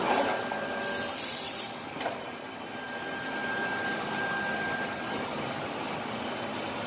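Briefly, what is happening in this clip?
Rotary shoe-making machine and factory machinery running with a steady mechanical drone and faint steady whines.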